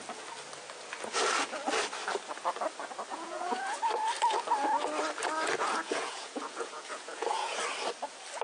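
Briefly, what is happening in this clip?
Chickens clucking on and off, with scattered sharp clicks and knocks of a knife cutting raw liver on a wooden board.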